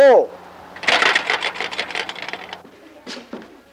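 A short shouted call just after the start, then about two seconds of fast rattling clatter, and a few separate knocks near the end.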